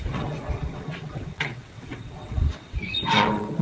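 A gas grill's lid is lifted open, with a few light clicks and knocks of metal and a short creak about three seconds in.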